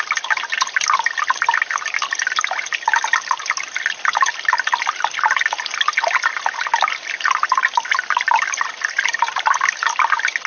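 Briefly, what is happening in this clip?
Water trickling and dripping among rocks into a pool: a dense, continuous patter of small drips and gurgles.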